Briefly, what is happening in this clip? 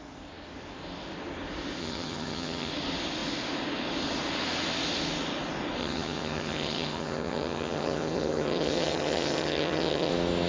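A Pilatus PC-12/47E's single Pratt & Whitney PT6A-67P turboprop engine and propeller are running as the aircraft taxis.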